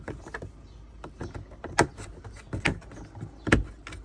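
Hard plastic knocking and creaking as the hollow plastic leg tube of a kids' slide is pushed and worked into a moulded plastic bracket, trying to snap it into place. A handful of irregular sharp knocks, the loudest about one and a half and three and a half seconds in.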